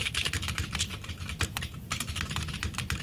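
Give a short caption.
Typing on a hand-built Monokei mechanical keyboard with a heavy solid-metal case.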